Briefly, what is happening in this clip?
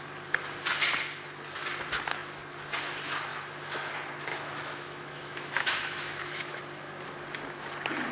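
Paper rustling and pages being turned as a songbook and a plastic folder are leafed through.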